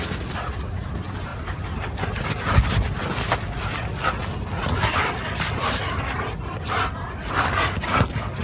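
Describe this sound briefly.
Dogs panting as they run and play, with irregular scuffs and knocks throughout.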